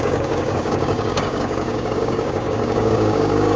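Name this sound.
motorcycle engine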